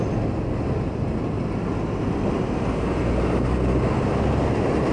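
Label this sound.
motorcycle ride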